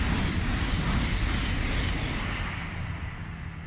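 E2 series Shinkansen passing at high speed with a loud rushing noise that fades steadily as the train draws away.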